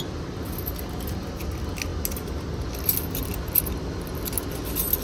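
A bunch of keys jingling in a hand: light metallic clinks scattered through, more frequent from about two seconds in.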